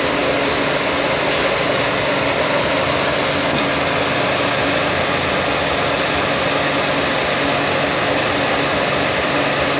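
Steady whirring hum of a running fan, with two light clicks from parts being handled at a transmission case, one about three seconds in and one near the end.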